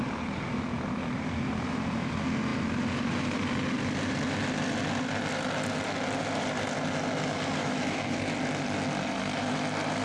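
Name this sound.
go-kart engine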